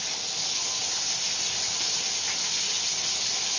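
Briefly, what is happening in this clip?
Water running steadily with a hiss from a dismantled stop valve left open to drain, because the water supply cannot be shut off.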